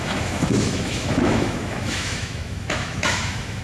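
Two grapplers in gis moving on a padded mat: a soft thud as one is knocked over onto the mat, then shuffling, and two sharp clicks near the end.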